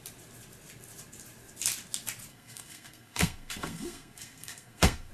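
Trading cards and foil packs being handled: soft rustling and a few clicks, with two short knocks on the table about three and four and a half seconds in.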